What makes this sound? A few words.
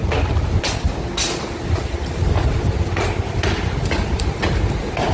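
footsteps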